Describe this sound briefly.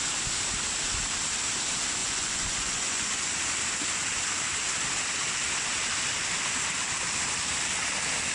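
Mountain waterfall rushing: a steady, dense hiss of falling water.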